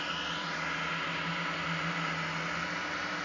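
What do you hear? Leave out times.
Anycubic 3D printer running mid-print: a steady mechanical whir with a few held tones from its fans and motors as the print head moves.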